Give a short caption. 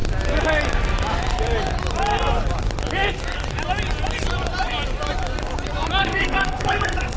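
Field hockey players shouting and calling to one another during play, over a steady low rumble, with a few sharp knocks.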